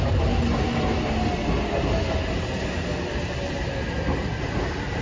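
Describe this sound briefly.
Electric commuter train moving at the station platform: a rumble that slowly fades, with a motor whine that falls gradually in pitch.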